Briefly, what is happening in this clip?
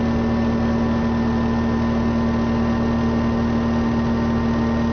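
Quad bike (ATV) engine running at a steady cruising speed, heard from on board as an even drone.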